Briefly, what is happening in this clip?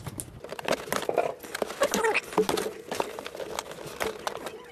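Cardboard camera box being opened by hand.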